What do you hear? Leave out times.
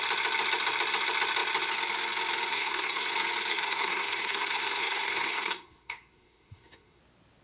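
Elecraft KAT500 automatic antenna tuner's switching relays clicking: a few single clicks.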